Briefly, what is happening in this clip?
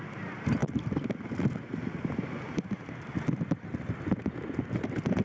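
Wind buffeting and rustling on a phone microphone carried on a moving moped, with many irregular crackles and pops.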